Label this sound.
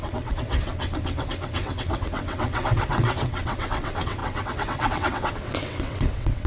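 scratch card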